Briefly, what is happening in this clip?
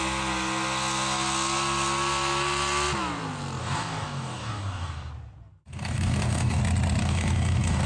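Modified V8 pulling-tractor engine at full throttle pulling a weight-transfer sled.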